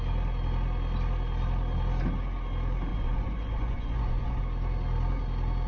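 JCB 3DX backhoe loader's diesel engine running steadily while its backhoe arm swings round and lowers toward the ground to dig.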